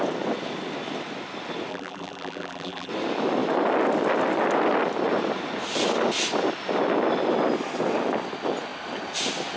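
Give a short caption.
Union Pacific diesel switch locomotives, a remote-controlled pair, running as they move through the yard.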